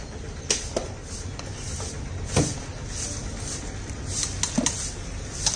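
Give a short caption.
Metal cooking utensils and pots clinking and knocking at irregular intervals, about ten sharp strikes, over a steady low rumble.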